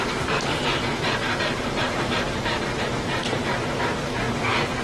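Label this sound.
dog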